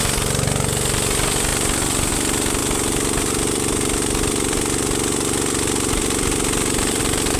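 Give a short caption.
Small petrol engine of a portable power sprayer running steadily and driving its spray pump while water jets from the spray gun.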